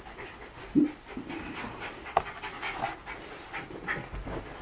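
A pet dog panting in quick, irregular breaths close by, with a short low sound about a second in and a sharp click a little past two seconds.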